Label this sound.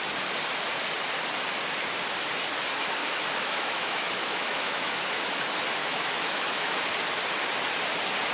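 rain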